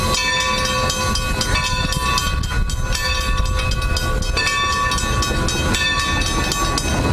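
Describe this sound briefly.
1924 Baldwin 2-8-2 steam locomotive and its train rolling slowly over a road crossing and away, wheels clicking over the rail joints over a low rumble, while a bell rings over and over.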